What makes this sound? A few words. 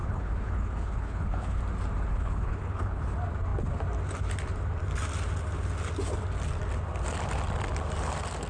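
packaging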